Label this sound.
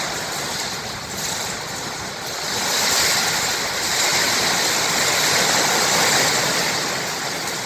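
rain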